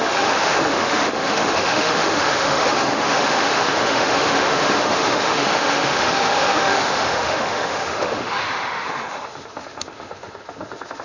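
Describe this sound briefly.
ATV engine running steadily under way.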